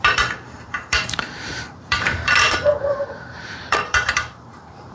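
A string of sharp, irregular metal clicks and clinks as a main bearing shell is handled and seated into its saddle in an air-cooled VW engine case.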